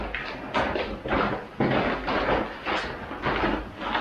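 A large woven plastic bag and its non-woven fabric lining rustling as they are handled and lifted, in a run of irregular swishes with a sharper rustle a little under two seconds in.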